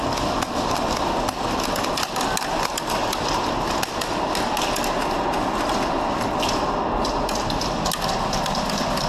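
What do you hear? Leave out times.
Irregular sharp pops and snaps of airsoft gunfire and BBs striking wooden pallet walls, sometimes several in quick succession, over a steady background noise.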